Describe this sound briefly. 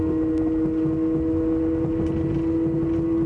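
Thalys high-speed train heard from inside the driver's cab: a steady low rumble with two humming tones that slowly rise in pitch as the train gathers speed.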